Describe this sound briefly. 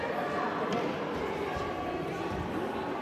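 Indistinct voices echoing in a large sports hall during a taekwon-do sparring bout.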